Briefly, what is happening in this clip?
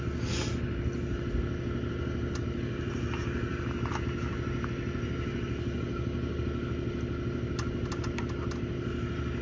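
Steady drone of a running engine.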